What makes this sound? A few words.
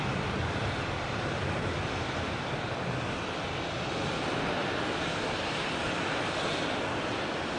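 jet airliner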